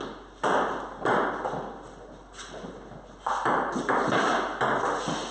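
Table tennis ball clicking off paddles and the table during a rally, a few spaced hits at first and then a fast run of hits from about halfway in, echoing off the bare garage walls.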